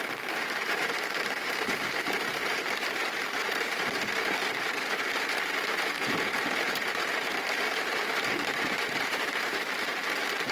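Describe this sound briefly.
Rain falling on a car's roof and windshield, heard from inside the car: a steady hiss with scattered soft knocks of heavier drops.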